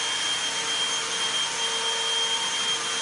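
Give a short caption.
Upright vacuum cleaner running loud and steady with a constant whine.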